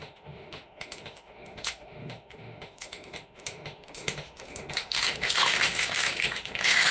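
Plastic wrapping on a bottle crinkling as it is handled and pulled at: light scattered crackles at first, then two loud stretches of crinkling about four and a half and six and a half seconds in.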